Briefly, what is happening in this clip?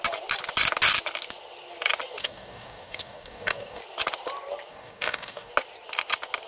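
Dice and small game pieces clicking and clattering as they are dropped and set into a 3D-printed marble-effect PLA organizer tray, with cardboard tiles knocking against the plastic.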